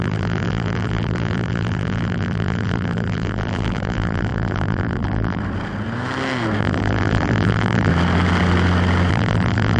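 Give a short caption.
Snowmobile engine running under way, its pitch rising and falling again and again as the throttle opens and eases, under a steady rushing noise.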